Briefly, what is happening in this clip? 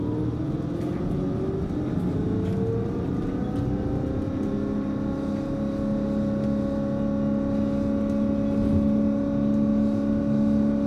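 Hess Swisstrolley 3 articulated trolleybus heard from on board.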